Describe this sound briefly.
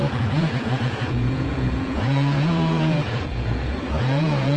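Gasoline chainsaw running and cutting wood, trimming board ends along the edge of a roof.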